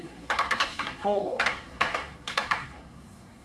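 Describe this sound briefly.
Wooden bokken practice swords clacking together as several pairs trade cuts and blocks.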